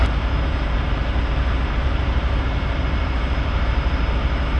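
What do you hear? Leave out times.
Kenworth heavy-haul truck's diesel engine idling and running, a steady low rumble whose sound changes abruptly a few times.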